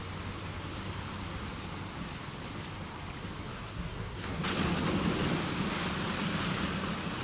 Litvínov, Czech Republic - Kopisty (the outside of the pipes)
Most Basin, North Bohemia
These sounds were recorded in the area of the former village of Kopisty. Kopisty was demolished (in the 70's) to make way for the expanding mines and petrochemical industries. There are many kilometers of pipes in the landscape. There is black liquid tar flowing from these pipes.